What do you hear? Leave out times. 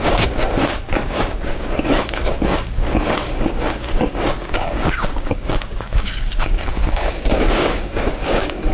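Dry, crispy ice being bitten and chewed close to a lapel microphone: a dense, irregular run of crunches and crackles.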